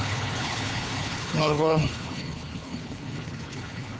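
Steady low background hum, with one short spoken word about halfway through.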